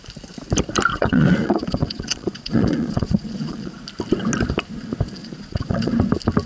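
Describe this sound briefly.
Water sloshing and gurgling around a submerged action camera, with irregular knocks and bubbly bursts as the diver moves.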